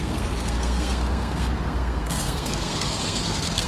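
Stick of chalk scraping along rough concrete as a line is drawn, a soft gritty hiss that is strongest in the second half, over a low steady rumble.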